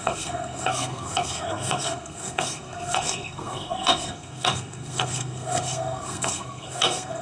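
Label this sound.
knife chopping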